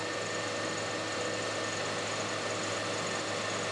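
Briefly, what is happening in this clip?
High-speed treadmill belt and motor running steadily at 25 mph, a loud constant whir with a hum.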